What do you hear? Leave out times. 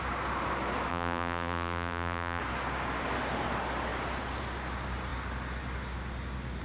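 Cars passing one after another on a wet street.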